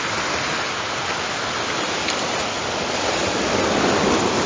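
Steady wash of small sea waves on a shingle beach, a soft even hiss that swells slightly about four seconds in.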